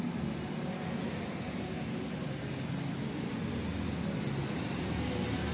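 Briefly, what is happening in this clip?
Steady, loud mechanical rumble with a hiss over it, with no clear rhythm and no sudden events.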